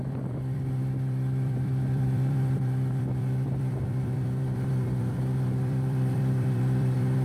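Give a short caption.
Golfstream (Parsun) T8BM 8 hp two-stroke outboard motor running steadily, pushing an inflatable boat at cruising speed.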